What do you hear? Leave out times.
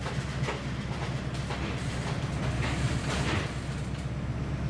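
Steady low drone of a ship's engines, heard aboard an offshore rescue vessel in heavy seas, with frequent irregular knocks and rattles over it.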